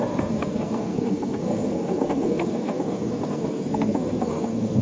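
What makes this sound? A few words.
computer keyboard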